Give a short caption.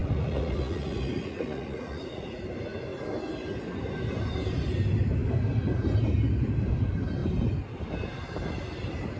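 Loaded double-stack intermodal well cars rolling past at close range: a steady rumble and rattle of steel wheels on rail, swelling and easing as cars go by, with faint high-pitched wheel squeal running through it.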